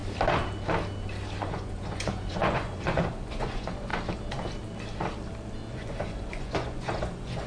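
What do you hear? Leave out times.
Slotted spatula stirring thick chickpea masala in a nonstick pan.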